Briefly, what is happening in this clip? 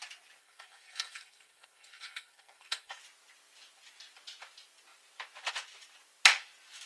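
A rifle being picked up and handled, giving a run of irregular clicks and knocks.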